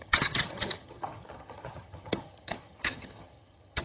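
Poker chips clicking as they are handled at the table: a quick cluster of sharp clicks in the first second, then a few single clicks spaced out.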